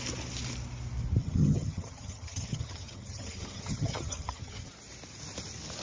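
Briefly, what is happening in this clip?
Sugarcane leaves rustling and scraping against the phone and body as someone pushes through a cane patch, in irregular bursts.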